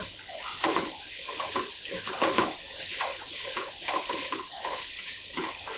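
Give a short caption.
Onions, green chilies and ginger garlic paste frying in oil in a non-stick pot, with a steady sizzle.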